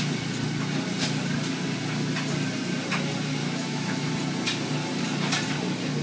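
A cat biting and chewing blades of cat grass: crisp, irregular crunches about once a second, over a steady low hum.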